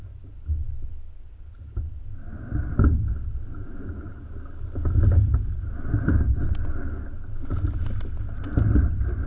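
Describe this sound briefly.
Rowing single scull moving through the water at steady-state pace, heard from on the boat.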